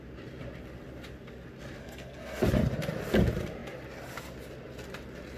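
Two dull knocks less than a second apart, about halfway through, from a wet paint-poured canvas being handled and tilted on its supports, over a steady low hum.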